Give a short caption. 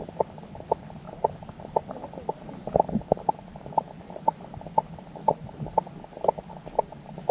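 Underwater sound picked up by a submerged camera.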